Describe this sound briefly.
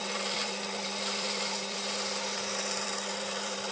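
Benchtop bandsaw running and cutting through a wooden board: a steady motor hum under the rasp of the blade in the wood.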